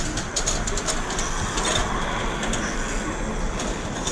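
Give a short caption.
Background noise of a bicycle ride along a quiet street: a steady rumble of wind and road noise, with birds calling from the trees.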